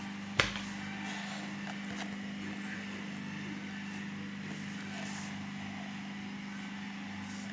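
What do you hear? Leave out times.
A metal spoon knocks against a plastic food container holding cut mango.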